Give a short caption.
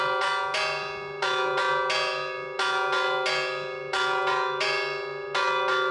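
A church bell in its tower, rung by a rope pulled on its clapper, struck over and over in a quick, steady rhythm. Each stroke rings on into the next, so the tone hums on unbroken beneath the strikes.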